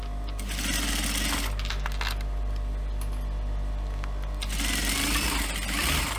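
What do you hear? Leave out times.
Industrial sewing machine top-stitching a folded faux leather strap, stitching in about five short runs with a steady motor hum between them.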